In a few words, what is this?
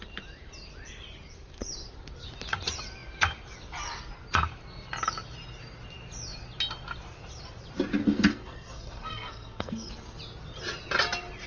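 knife chopping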